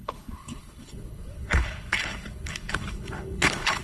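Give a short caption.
A series of sharp knocks and cracks.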